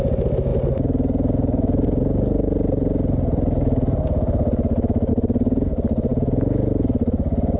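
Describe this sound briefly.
KTM 690 Enduro R's single-cylinder four-stroke engine, fitted with a Wings exhaust and large dB killer, running hard on and off the throttle, its pitch rising and falling continually.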